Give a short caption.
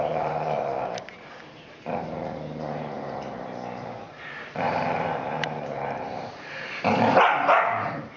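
Two whippets play-fighting, growling at each other in long drawn-out growls.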